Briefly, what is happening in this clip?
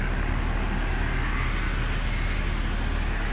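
Steady roadside traffic noise: engines and tyres of passing cars, motorbikes and buses, rising and falling slightly as vehicles go by.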